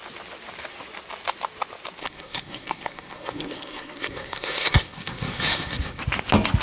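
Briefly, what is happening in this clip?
Guinea pig crunching romaine lettuce.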